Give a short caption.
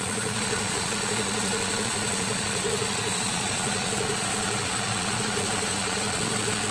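Laboratory two-stage reciprocating air compressor (MP 203 air-water-cooled test set) running steadily on its electric motor, a continuous even running sound, pumping air into its closed-off air receiver to build pressure.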